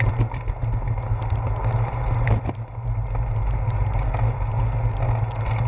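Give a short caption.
Steady low rumble of wind buffeting and road vibration picked up by a handlebar-mounted GoPro as a bicycle rolls along a wet concrete path, with scattered small ticks and knocks.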